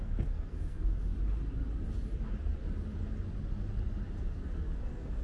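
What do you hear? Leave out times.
City street ambience: a steady low rumble of car traffic moving close by.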